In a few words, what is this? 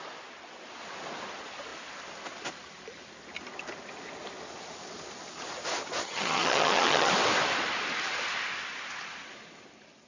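waves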